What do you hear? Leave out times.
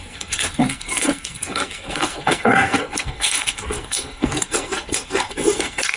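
Close-miked eating sounds: wet chewing, lip-smacking and slurping, with now and then a light clink of tableware.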